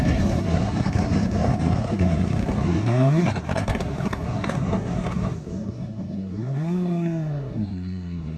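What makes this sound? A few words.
car engine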